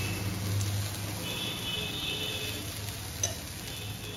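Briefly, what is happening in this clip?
Semolina pancake batter sizzling softly in oil on a hot nonstick griddle as it cooks, over a steady low hum.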